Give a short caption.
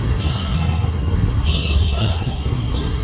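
Heavy road traffic running steadily past, with vehicle horns honking again and again in short toots throughout.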